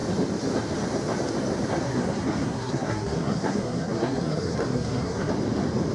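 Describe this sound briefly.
Train of goods wagons rolling past over jointed track and pointwork, with a steady rumble and repeated wheel clicks.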